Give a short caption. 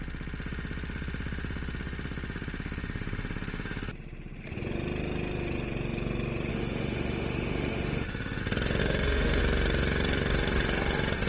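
Go-kart engine running hard, heard from a camera mounted on the kart.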